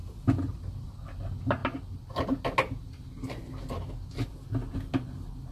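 Scattered light clicks and knocks of hands working the parking heater's electric coolant pump and its rubber hoses loose during removal.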